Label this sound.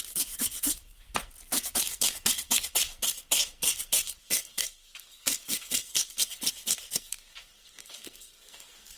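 fish scaling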